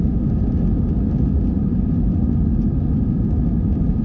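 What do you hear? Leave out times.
Cabin noise in an Airbus A320-200 on its takeoff roll: the engines at takeoff thrust give a loud, steady rumble with a high steady hum of several tones over it, and the level holds even as the jet speeds down the runway.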